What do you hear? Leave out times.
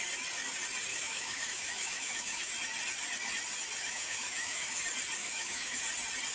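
Sawmill band saw running and ripping a long log lengthwise, a steady mechanical hiss and whine.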